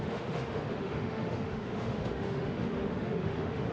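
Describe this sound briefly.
New York City subway train running through a tunnel and into a station, heard from inside the car: a steady rumble of wheels on rail with a steady hum.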